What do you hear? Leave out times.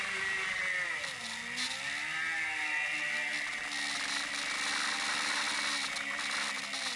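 Suzuki GSX-R inline-four engine heard from on board the moving bike, running hard with wind rush; its pitch dips and picks up again a few times as the throttle is eased and reopened.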